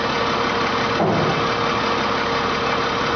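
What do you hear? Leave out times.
1999 Crane Carrier garbage truck with an Impac CSL body running.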